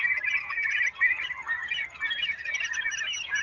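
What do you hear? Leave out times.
A flock of waterfowl calling.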